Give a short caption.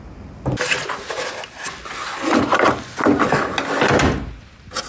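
Clicks, rattles and knocks of a Craftsman 10-inch job site table saw's blade bevel being adjusted by hand toward 45 degrees.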